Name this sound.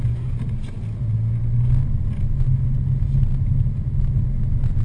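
car engine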